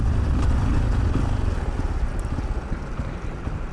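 Motorcycle running at low speed, heard from the rider's seat: a low, even rumble that grows gradually quieter.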